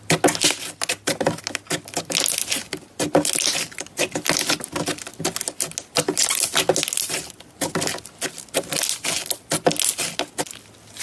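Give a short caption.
White slime being kneaded by hand with purple clay worked into it.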